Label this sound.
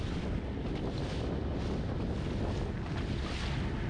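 wind noise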